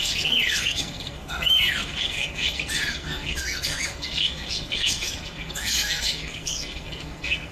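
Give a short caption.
Pet cockatiels and budgerigars chirping and calling together.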